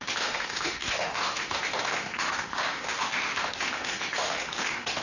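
Several children clapping their hands, a dense, uneven run of claps that starts right after a brief cut-out.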